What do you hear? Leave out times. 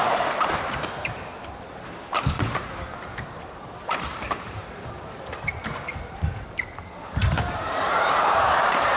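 Racket strikes on a shuttlecock during a long badminton rally.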